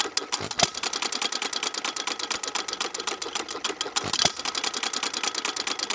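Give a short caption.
Stuart Little Major antique hit-and-miss engine running: a fast, steady mechanical clatter as it coasts.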